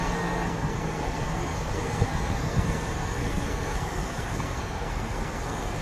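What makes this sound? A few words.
excavator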